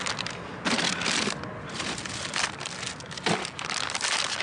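Plastic bag of raw shrimp crinkling and rustling in irregular bursts as it is handled and opened.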